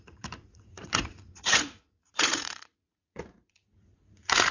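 Cordless impact driver running down the centre bolt of a pull-starter drive plate in several short hammering bursts, the last near the end.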